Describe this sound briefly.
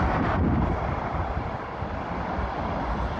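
Road traffic noise.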